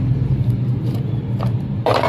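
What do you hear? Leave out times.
Hands rubbing and scraping through sesame seeds in a plastic tray.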